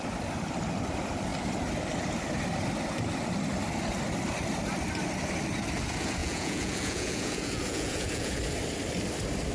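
Wind buffeting the microphone: a steady rush with an uneven low rumble, without a break.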